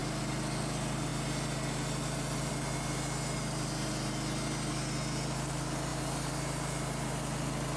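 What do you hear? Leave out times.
Wood-Mizer portable band sawmill running steadily, its engine humming under the hiss of the band blade sawing through an incense cedar cant.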